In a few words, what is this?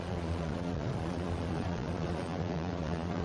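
waterfall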